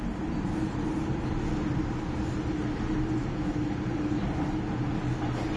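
MTR M-Train electric multiple unit running, heard inside the carriage by the doors: a steady rumble of wheels on rail with an even hum.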